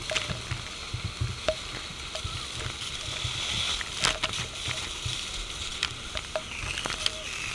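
Fire hose water jet spraying onto smouldering debris and leaves: a steady hissing, sizzling spatter, with scattered sharp ticks and cracks.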